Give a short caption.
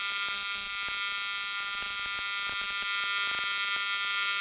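AC TIG welding arc on aluminum, buzzing steadily as the weld is run with filler wire.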